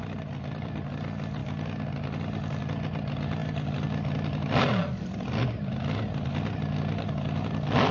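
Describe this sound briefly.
Several drag boat engines idling loudly at the starting line, a steady lumpy rumble, with short throttle blips about half a dozen times, each rev rising and dropping straight back.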